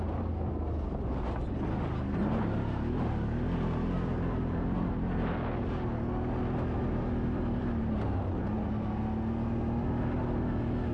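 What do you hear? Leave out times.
ATV engine running loudly under way, its note dipping and picking back up a few times as the throttle is worked, over a steady low rumble. A few brief knocks come through.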